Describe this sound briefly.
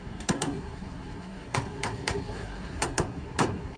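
A series of about ten sharp knocks and taps at irregular spacing, some in quick pairs, over a steady low hum.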